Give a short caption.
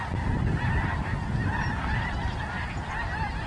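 A large flock of geese honking continuously, a dense chorus of many overlapping calls, over a low rumble.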